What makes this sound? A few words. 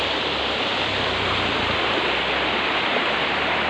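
river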